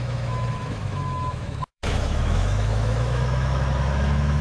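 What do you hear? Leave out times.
Volvo D12 inline-six diesel of a heavy water truck running under load.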